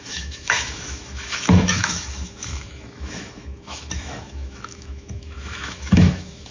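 Stainless steel mixing bowl knocking and clattering as gloved hands dig into it and pull out stretchy pizza dough. Three louder knocks, at the start, a little over a second in and near the end, with smaller clicks and rustles between them.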